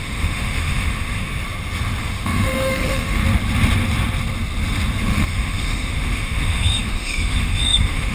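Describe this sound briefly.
Wind rumbling on the microphone over the wash of waves against jetty rocks, changing in strength at a few points.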